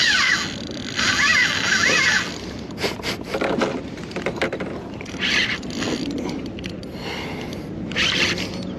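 Spinning reel whirring in repeated bursts whose pitch rises and falls, as a hooked mulloway is played on a bent rod. After about two and a half seconds this gives way to scattered clicks and short rushes of noise.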